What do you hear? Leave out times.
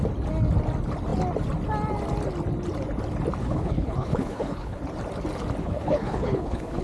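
Water rushing and a steady low rumble as a small inflatable boat moves across a lake, with a faint steady hum. Faint voices come through now and then.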